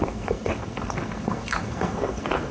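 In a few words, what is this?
eating and pouring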